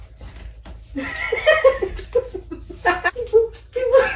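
A person laughing in short chuckling bursts, starting about a second in and coming again in the last second and a half.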